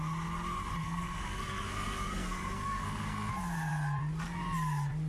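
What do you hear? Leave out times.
Turbocharged Chevrolet Chevette's four-cylinder engine running at high revs, the pitch rising and dipping several times, while the tyres squeal continuously through a drift.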